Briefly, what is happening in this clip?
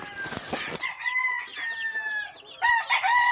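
Flock of young chickens calling and clucking.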